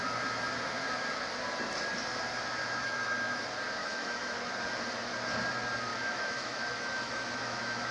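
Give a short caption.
Single-disc rotary floor machine running steadily on a sanded hardwood floor, with its dust-extraction vacuum: an even motor drone with a low hum and a thin high whine held throughout.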